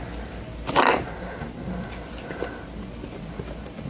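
Slime being quietly kneaded and stretched by hand, with one short, sharp sound about a second in.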